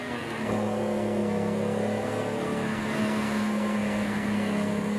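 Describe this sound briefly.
1956 Mercedes-Benz 300 SL Gullwing's fuel-injected three-litre straight-six pulling under acceleration, rising in pitch.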